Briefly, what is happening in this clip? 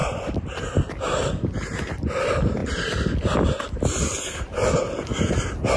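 A runner panting hard on an uphill run, with steady footfalls and wind buffeting the phone's microphone.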